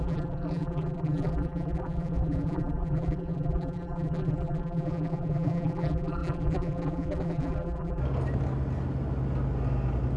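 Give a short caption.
Diesel engines of excavators and dump trucks working on an earthworks site: a steady low engine drone with scattered clanks and knocks of rock and metal.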